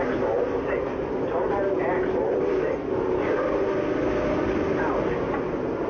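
Indistinct talk from several people over a steady hum.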